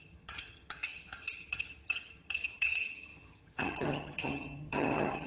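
Steel spoon clinking against a small cut-glass bowl: a quick run of sharp, ringing clinks, about four to five a second. About three and a half seconds in, it turns louder and denser as the spoon scrapes and knocks chopped coriander out of the bowl.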